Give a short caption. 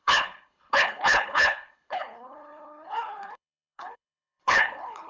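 Jack Russell Terrier puppy play-barking: sharp barks in quick runs of two or three.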